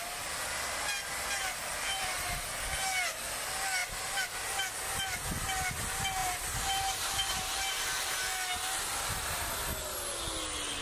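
Electric angle grinder with a hoof-trimming disc running, its whine dipping in pitch every second or so as the disc bites into a bull's hoof. About nine and a half seconds in it is switched off and the whine falls away as the disc winds down.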